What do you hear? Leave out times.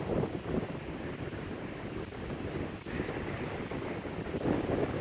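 Wind-driven lake waves crashing and splashing over a low wall of blocks, with strong wind buffeting the microphone.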